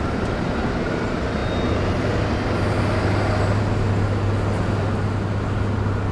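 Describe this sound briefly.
City street traffic with a steady low hum and an emergency-vehicle siren wailing in the distance, its pitch slowly rising and falling.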